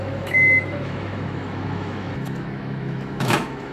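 Microwave convection oven: one keypad beep about half a second in as it is started, then its steady running hum, which cuts off a little past halfway. Near the end, a short loud noise as the oven door is opened.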